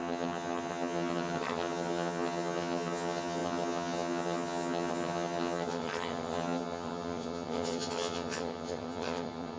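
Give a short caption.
LG microwave oven running with a steady hum.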